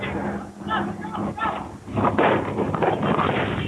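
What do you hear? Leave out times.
Voices inside a vehicle.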